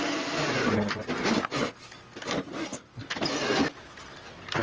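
Cordless drill driving wood screws into the gantry's wooden ribs. It runs for about a second, then clicks and knocks of handling the screws follow, and the drill starts again near the end.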